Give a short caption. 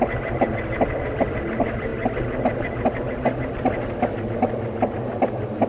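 Ceiling fan running.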